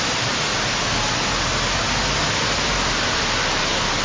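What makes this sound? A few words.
waterfall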